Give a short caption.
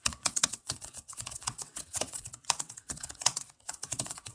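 Fast typing on an Alienware m15 R4 laptop keyboard with CHERRY MX Ultra Low Profile mechanical switches: a dense run of sharp key clicks with a few brief pauses. The switches are tactile and clicky, with an audible click that the maker likens to its MX Blue.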